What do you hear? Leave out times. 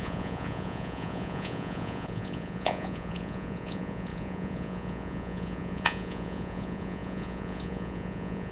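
A few light, sharp clicks and clinks of kitchenware: tongs knocking against a frying pan and ceramic oven dishes while spaghetti is served. Underneath is a steady low hum.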